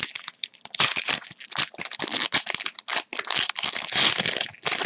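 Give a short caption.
Foil wrapper of a Score hockey card pack being torn open and crinkled.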